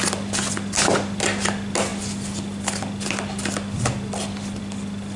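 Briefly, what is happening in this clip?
A deck of tarot cards being shuffled and handled, in bursts of soft flicking and slapping of card on card.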